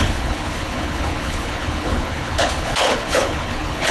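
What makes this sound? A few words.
water tap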